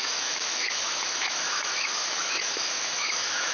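Knife blade carving a point on a wooden bow-drill spindle: faint short scraping strokes at uneven intervals, about one every half second to second. A steady high insect chorus, like crickets, runs underneath.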